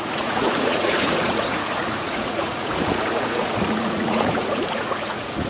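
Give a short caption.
Water rushing and splashing in the bow wave of a passing inland motor tanker, a steady broad wash.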